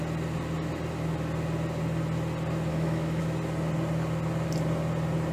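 Samsung ME88SUW microwave oven running in its fast odour-removal mode: a steady low hum with a light hiss over it. The reviewer counts this running noise as one of the oven's drawbacks.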